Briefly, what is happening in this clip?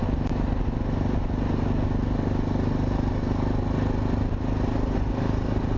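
Yamaha XT 660 X single-cylinder four-stroke engine running under way, with heavy wind noise on the microphone at speed.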